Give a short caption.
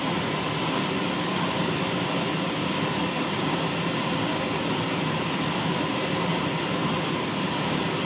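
Steady, even background hiss with a faint hum under it, unchanging throughout.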